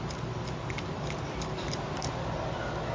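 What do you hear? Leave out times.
Small, irregular clicks and fingertip scraping from turning the threaded screw-down lock of a stainless-steel watch's chronograph pusher by hand, over a steady background noise.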